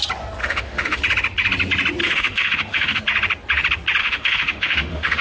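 Long-tailed shrike calling in a steady run of short, rattling chatter notes, about three a second. Each note is a very fast train of ticks, with a brief pause near the end.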